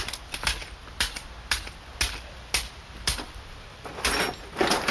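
Hammer striking the broken shell of a smashed CRT television and speaker box: a string of sharp knocks about two a second, coming faster and bunched together about four seconds in.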